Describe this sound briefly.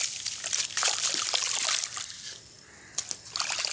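Dry sand-cement crumbled by hand and dropped into a bucket of watery cement slurry: gritty crumbling with sloshing, splashing and trickling. It comes in four bouts separated by short pauses.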